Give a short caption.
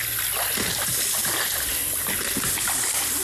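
Feet splashing and sloshing through shallow river water over rocks.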